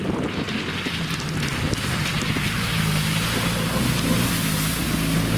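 Suzuki Vitara's engine running under load, its pitch rising and falling in steps and dipping near the end, as the SUV ploughs through slush and meltwater with a steady hiss of spraying water and slush.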